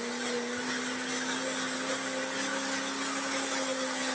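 Stock Chevrolet Silverado diesel pickup under full throttle pulling a sled, its engine a steady drone whose pitch creeps slightly higher.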